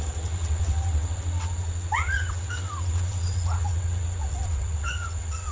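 Young dogs whimpering and yipping in short high whines, one cluster about two seconds in and another near the end, over a steady low rumble.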